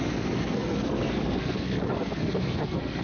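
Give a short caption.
A boat under way on a lake: wind buffeting the microphone and water rushing along the hull, with a low steady drone underneath.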